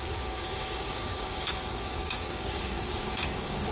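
Four sharp, separate clicks from a hand ratchet with an 8 mm socket, snugging a small nut on the starter wiring by hand, over a steady hiss. The clicks start nearly two seconds in and come at uneven gaps.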